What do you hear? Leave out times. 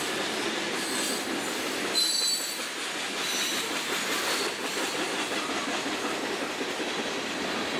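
Freight train of covered hopper cars rolling past, a steady rumble of steel wheels on rail, with brief high-pitched wheel squeals a few times.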